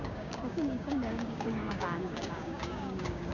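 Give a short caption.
Crowd of people talking, with the hooves of a carriage horse clip-clopping on cobblestones.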